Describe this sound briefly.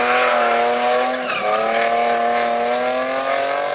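BMW E36 3 Series race car drifting.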